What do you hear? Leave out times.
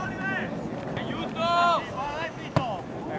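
Voices of players and spectators shouting and calling across an outdoor football pitch.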